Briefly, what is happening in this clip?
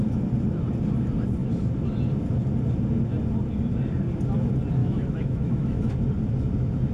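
Steady rumble of a railway passenger coach running at speed, heard from inside the carriage.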